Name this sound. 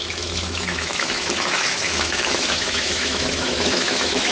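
frying oil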